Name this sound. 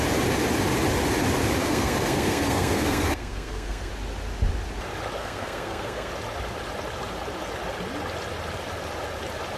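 stream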